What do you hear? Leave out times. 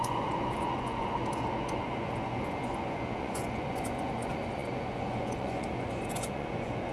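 Taiwan High Speed Rail 700T train heard from inside the car, running through a tunnel and slowing for a station. A steady rumble runs under a motor whine that slowly falls in pitch as the train loses speed.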